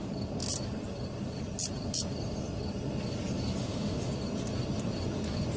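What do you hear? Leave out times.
Scattered metallic clicks and taps of a hand wrench and socket on the car's underside bolts as they are worked loose, over a steady low background hum.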